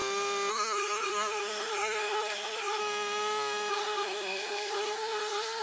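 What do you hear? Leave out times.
Husqvarna two-stroke chainsaw running at high throttle while cutting into a log.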